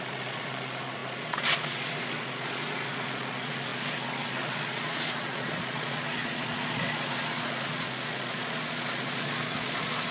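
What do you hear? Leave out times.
Low-pressure soft-wash sprayer applying cleaning chemical to wood siding.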